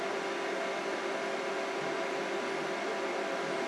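Anycubic Photon resin 3D printer's Z-axis stepper motor driving the build plate down while homing, a steady even motor hum with several fixed tones.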